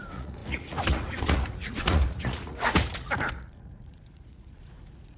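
A quick run of heavy metallic thuds and clanks: a small robot's feet running on a steel submarine deck. They stop suddenly about three seconds in, leaving faint steady room noise.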